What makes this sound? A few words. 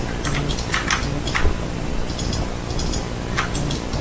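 mouse clicks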